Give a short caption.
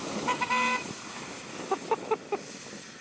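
Car horn.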